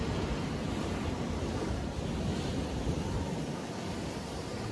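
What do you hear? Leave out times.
Choppy sea surf breaking and washing over rocks along the shore, a continuous churning wash of water, with wind buffeting the microphone.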